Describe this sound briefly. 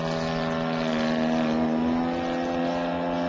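Engine and propeller of a radio-controlled Seagull Decathlon model airplane in flight, running with a steady pitched drone.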